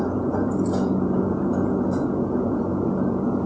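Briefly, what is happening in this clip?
Chopped chicken offal frying in a non-stick pan.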